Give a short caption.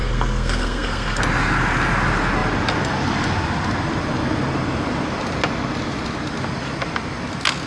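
Steady background road traffic with passing cars, and a few light clicks and knocks from plastic AeroPress Go coffee-maker parts being handled on a table.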